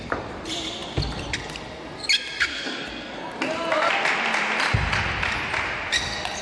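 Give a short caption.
Table tennis rallies: the plastic ball clicking sharply off the bats and the table in quick runs of hits. The sound cuts abruptly a few times as the edit jumps between points.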